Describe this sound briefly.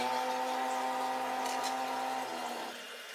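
Kitchen tap running into the sink, a steady rush of water with a humming tone in the pipes.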